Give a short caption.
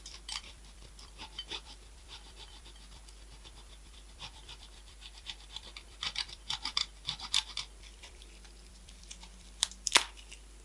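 Parmigiano Reggiano being grated over the gnocchi.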